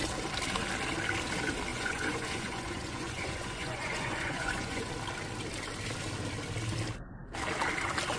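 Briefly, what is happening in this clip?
Water swirling and draining down a whirlpool vortex.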